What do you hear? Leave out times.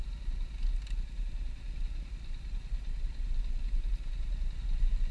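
A motorcycle ridden at road pace, heard from the bike: a steady low rumble from the 2014 Honda NC750S's parallel-twin engine, mixed with wind on the microphone.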